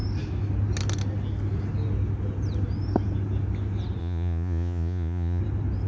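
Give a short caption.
Steady low outdoor rumble that starts abruptly, with a few faint, short high chirps over it.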